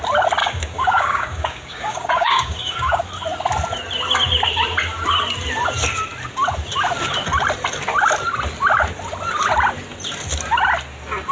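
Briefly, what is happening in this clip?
Domestic turkeys calling: a continuous stream of short, rapid calls from several birds.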